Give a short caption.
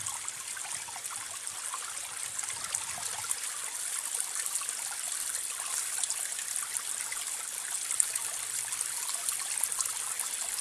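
Water trickling steadily in a concrete irrigation ditch.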